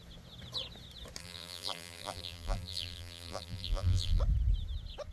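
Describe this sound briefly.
Chicken clucking in short repeated calls.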